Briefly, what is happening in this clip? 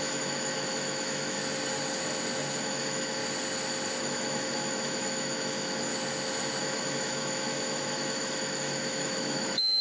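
A replica Greddy Multi D/A water-temperature gauge's warning buzzer.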